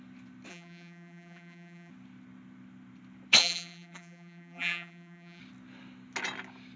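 A compound bow being shot: the string releases with one sharp crack about three and a half seconds in, the loudest sound here. Two softer knocks follow over the next three seconds.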